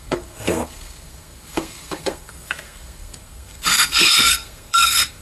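A straightedge scraping and rubbing against the face of a coarse whetstone in a few short strokes. The longest stroke comes about three and a half seconds in. The straightedge is being used to check how far the stone's surface has dished.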